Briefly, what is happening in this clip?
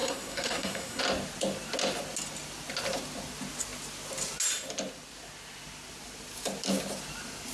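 Chuck key turning the jaws of a lathe's four-jaw chuck: irregular metallic clicks and clunks as the jaws are tightened onto the workpiece and the chuck is turned by hand.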